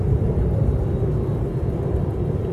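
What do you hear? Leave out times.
Steady low rumble with a constant mid-pitched hum in an underground light-rail subway station.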